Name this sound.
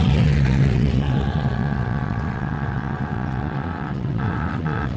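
motorcycle column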